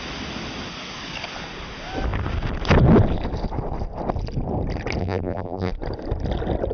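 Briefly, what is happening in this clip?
Steady rush of river water and wind.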